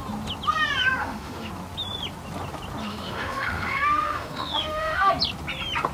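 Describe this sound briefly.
Young Khmer village (srae) chicken chicks peeping: many short, high, falling cheeps.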